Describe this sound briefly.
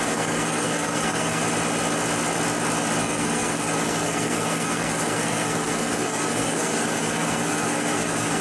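A machine hums steadily at a constant pitch throughout.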